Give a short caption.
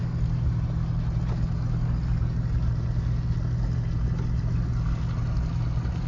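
Steady low hum of a 60-foot motor yacht's idling machinery.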